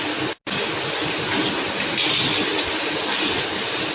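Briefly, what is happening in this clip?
Milk squirting by hand from a water buffalo's teats into a steel pail: a steady hissing spray with a few louder spurts.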